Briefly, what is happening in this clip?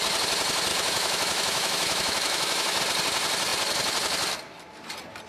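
TSH-2619 Goodyear welt inseam chain-stitch sewing machine running at speed.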